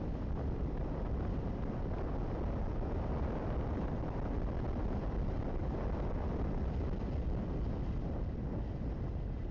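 Steady wind rush and road noise on the microphone of a helmet camera aboard a moving motorcycle.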